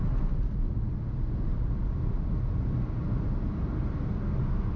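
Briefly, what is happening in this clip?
Maruti Suzuki Swift Dzire car driving: a steady low rumble of engine and road noise.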